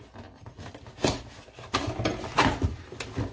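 Cardboard box being opened by hand: rustling and scraping of cardboard, with several sharp crackles from about half a second in.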